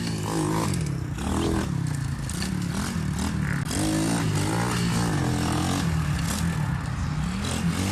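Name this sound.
motorcycle engine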